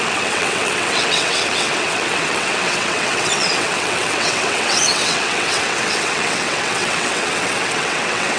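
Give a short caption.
Steady rushing of the Yarra River's rapids as water pours over rocks below the Pound Bend diversion tunnel outlet.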